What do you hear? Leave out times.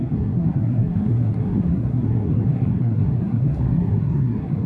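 Steady low rumble of an Airbus A330 airliner's cabin on descent: engine and airflow noise heard from a window seat.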